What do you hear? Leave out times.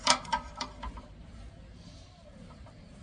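Scattered metallic clicks and clinks of tools and parts being handled on a walk-behind tractor's single-cylinder engine, a few sharp knocks at a time, over a low steady rumble.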